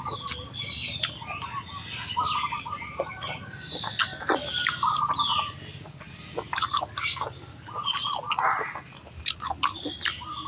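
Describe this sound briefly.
Close-up chewing and mouth smacking while eating braised pig intestines.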